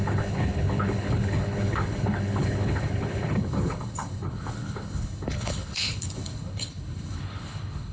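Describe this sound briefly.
AEG Öko Lavamat 6955 Sensorlogic front-loading washing machine in its hot main wash with the heater off, the drum motor humming steadily as the drum turns the wet laundry, with light ticking.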